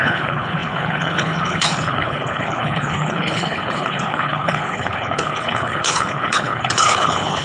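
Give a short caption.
A pot of curry simmering with a steady bubbling hiss, while a metal spatula stirs it, scraping and clinking against the aluminium pot.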